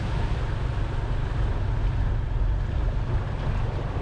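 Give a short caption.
Motorbike ridden through shallow floodwater: a steady mix of engine noise, water washing around the wheels and wind rumbling on the microphone.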